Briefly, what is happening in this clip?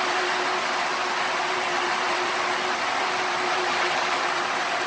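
Full-automatic mini round silage baler running steadily under load as it takes in chopped stalks from its feed conveyor: a constant hum over an even mechanical hiss.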